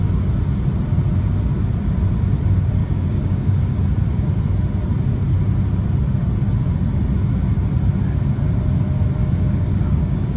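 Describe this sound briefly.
Steady cabin noise inside an Embraer 175 airliner descending on approach: a deep, even roar of airflow and the two GE CF34-8E turbofan engines, with a faint steady whine above it.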